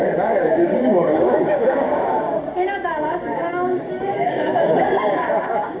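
Overlapping chatter of a roomful of people talking at once, no single voice clear.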